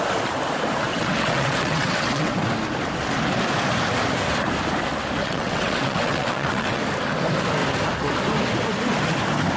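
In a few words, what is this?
water and wind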